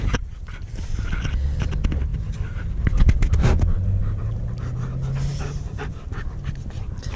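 German Shepherd panting hard while mouthing and chewing at a person's sleeved arm, with scattered short clicks and rustling over a steady low rumble.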